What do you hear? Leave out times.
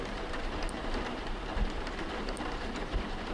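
Steady hiss like rain.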